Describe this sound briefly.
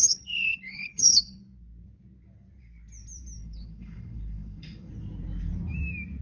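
Male tledekan gunung (hill blue flycatcher) singing.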